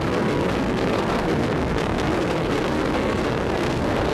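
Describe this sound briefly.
Steady wind rush over the microphone, with the drone of a Honda CBR sport bike's engine underneath, while riding at a steady speed.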